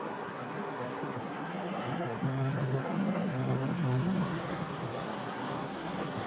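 Steady city background noise, with a low engine drone swelling louder for a couple of seconds around the middle before fading back.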